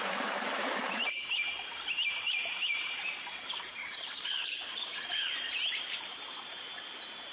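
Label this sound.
birds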